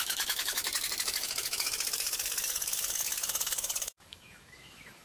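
Rapid, even clicking that speeds up steadily, then cuts off abruptly about four seconds in.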